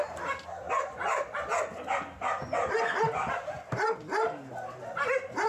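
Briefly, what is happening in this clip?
A litter of young puppies yapping together, a steady stream of many short, high, overlapping yips and barks.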